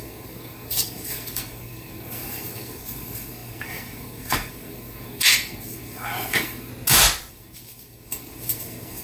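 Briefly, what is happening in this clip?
Clicks and knocks of a Hi-Point 995TS carbine and its HTA MBS-95 bullpup stock being fitted and locked together by hand, over a steady low hum. The knocks are scattered: a few small ones.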